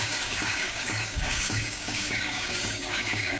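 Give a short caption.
Sugar and a little water in a non-stick kadai sizzling as the sugar melts into a bubbling syrup, with a wooden spatula stirring and scraping across the pan.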